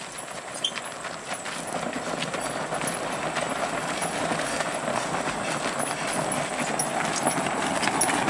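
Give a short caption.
A pair of harnessed mules walking on gravel, their hooves clopping, while the tractor tire they drag grinds and scrapes over the gravel.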